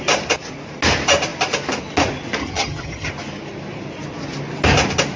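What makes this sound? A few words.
punching bag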